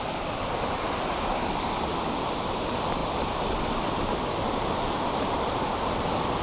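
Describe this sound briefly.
Steady rushing of stream water tumbling over rocks.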